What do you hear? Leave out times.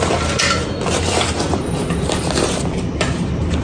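Handling noise from a small portable butane camping stove being turned over and shown.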